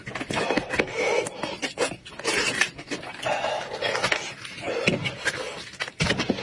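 Close mouth sounds of chewing and smacking on roasted goat-head meat, with wet tearing and scraping as the meat and bone are pulled apart by hand; a rapid, irregular run of short clicks and squelches.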